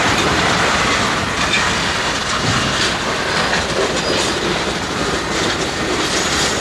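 Freight train's boxcars rolling along the track: a steady rumble with scattered clicks of wheels over the rail and a faint high wheel squeal.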